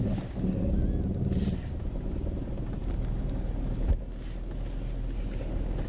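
Car engine running, heard from inside the cabin as a steady low rumble while the car is manoeuvred slowly, with a single sharp click about four seconds in.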